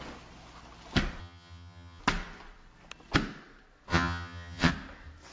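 Six loud, heavy thuds about a second apart.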